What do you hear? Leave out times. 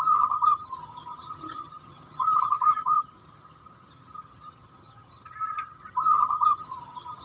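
Zebra dove (perkutut) cooing: a quick run of short coos ending in a lower drawn-out note.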